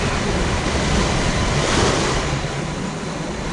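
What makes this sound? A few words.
ocean waves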